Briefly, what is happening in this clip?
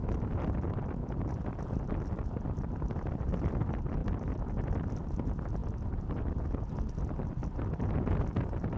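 Wind rushing over the microphone of a bike-mounted camera as a road bike coasts downhill at about 30 mph, a steady, loud rumble with small gusty swells.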